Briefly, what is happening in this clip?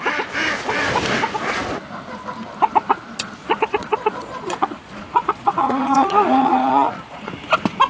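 Silkie chickens clucking softly in short calls.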